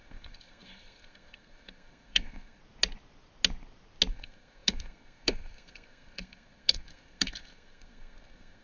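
Gränsfors Bruks mini hatchet chopping into a dry cedar branch held against a driftwood log, shaping wedges: about ten sharp knocks, roughly two a second, beginning about two seconds in.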